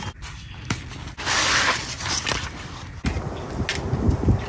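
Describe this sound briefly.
Dry sticks and brush rustling and snapping while firewood is gathered in the woods, with a few sharp cracks.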